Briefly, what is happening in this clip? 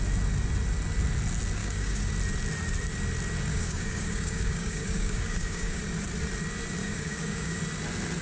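Black & Decker GKC3630L 36 V cordless chainsaw cutting through a thick log: a steady high electric motor whine with the chain chewing through wood, the pitch dipping slightly now and then under load.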